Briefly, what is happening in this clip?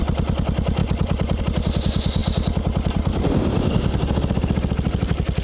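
Yamaha SR400's single-cylinder four-stroke engine running under way, its exhaust a steady, rapid, even beat of pulses.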